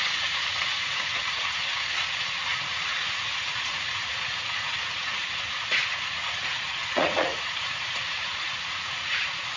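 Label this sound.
frying pan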